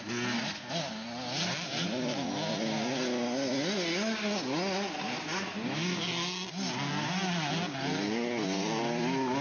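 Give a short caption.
Several motocross dirt bikes riding the track, their engines revving up and down through throttle blips and gear changes, overlapping one another.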